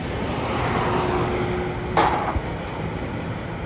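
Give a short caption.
Two-tier car carrier truck's diesel engine idling steadily, with a faint steady high whine.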